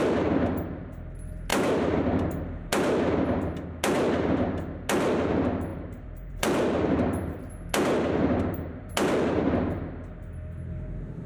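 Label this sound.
rifle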